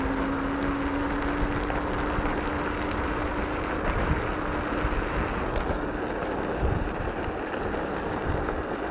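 Inmotion L9 electric scooter at full throttle in sport mode: the motor's whine rises slowly in pitch as it gathers speed, over a steady rush of tyre and wind noise, with a couple of knocks from bumps in the road near the end.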